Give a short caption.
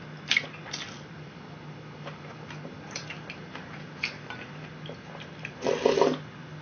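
Close-up eating sounds: small wet mouth clicks of chewing.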